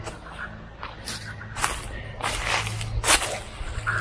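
Footsteps crunching through dry fallen leaves, several noisy steps in the second half.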